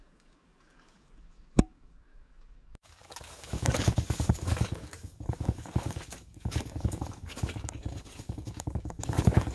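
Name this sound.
footsteps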